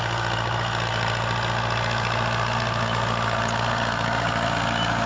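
Belarus 510 tractor's diesel engine running steadily while the tractor pulls a tillage implement across a field.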